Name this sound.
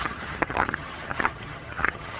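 footsteps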